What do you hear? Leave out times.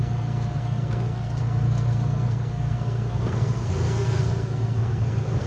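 Engine running steadily with a low drone, heard from inside a moving vehicle's cab, over the hiss of tyres on a wet road. Several short hisses rise and fade now and then.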